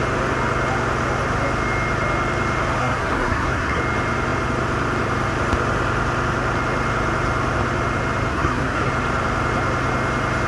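Steady drone of a fire engine running at the fire ground, with the hiss of a hose stream spraying water.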